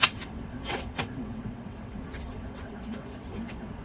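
Hands fastening zip ties on thin metal wire H-stakes: a sharp click about a quarter second in, two smaller clicks around a second in, then faint ticks and rustling.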